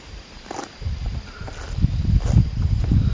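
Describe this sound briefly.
A ridden horse walking on an asphalt road toward the microphone.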